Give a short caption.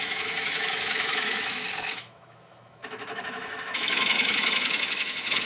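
Turning tool cutting a spinning sycamore blank on a wood lathe.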